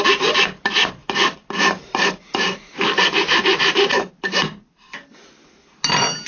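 A 4-in-1 hand rasp scraping the end of a hickory ramrod blank in a quick run of back-and-forth strokes, about two a second, rasping wood off to fit the ramrod's tip. The strokes stop about four seconds in, followed by a sharp metallic clink as the rasp is set down.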